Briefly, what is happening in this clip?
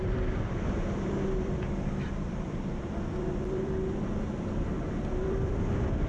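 Nissan Patrol GR Y60 4x4 driving on a gravel track: a steady rumble of engine and tyres on the dirt, with wind on the outside-mounted microphone and a faint wavering engine tone.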